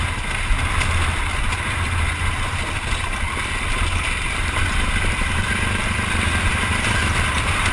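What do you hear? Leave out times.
Dirt bike engine running steadily at low speed over a rough rocky trail, heard on a helmet-mounted microphone with a heavy low rumble and scattered clicks and knocks.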